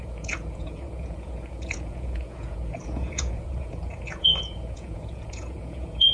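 A person chewing a soft waffle sandwich close to the microphone, with small wet mouth clicks every second or so. Two short high-pitched beeps, about four and a half seconds in and again nearly two seconds later, are the loudest sounds.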